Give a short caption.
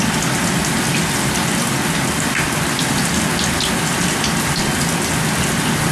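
Bathroom shower running steadily: water spraying and splashing down, with scattered small drips and spatters.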